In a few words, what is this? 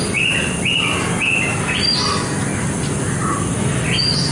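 bird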